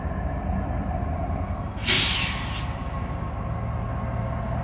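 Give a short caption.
Norfolk Southern SD70ACe diesel-electric locomotive, with a Union Pacific unit trailing, approaching and passing close by: the engine drone grows steadily louder as it nears.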